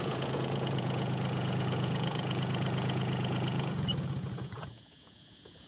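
A fishing boat's engine running steadily, then cutting off abruptly near the end.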